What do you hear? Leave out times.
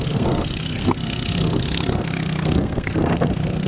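A racing lawn mower's engine running hard, heard close up, with rattling and knocks as it bounces over a rough grass track.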